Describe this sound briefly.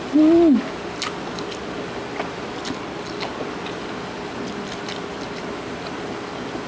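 Noodle-eating sounds.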